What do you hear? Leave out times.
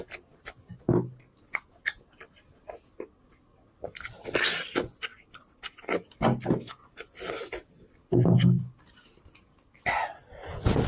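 Chewing and mouth sounds of someone eating braised beef trotter tendon, in irregular bursts with small clicks between them.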